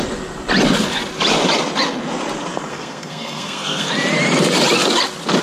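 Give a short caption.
Traxxas Maxx RC monster truck driving.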